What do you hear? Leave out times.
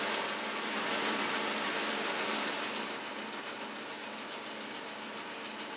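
Boxford lathe running with a boring bar cutting inside a spinning workpiece.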